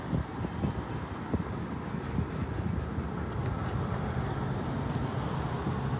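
Steady urban traffic noise around a B-class tram standing close by, a continuous low rumble with no distinct events.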